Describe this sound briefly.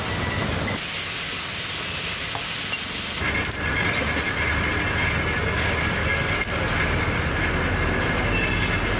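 Hot oil hissing and sizzling in a large cooking pot as small batches of ingredients are tipped in, over a steady low rumble.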